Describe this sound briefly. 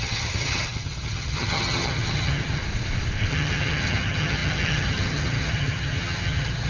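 Snowboard base and edges sliding and scraping over firm, tracked snow, with repeated louder scrapes as the edge bites in on turns. Wind rumbles on the microphone throughout.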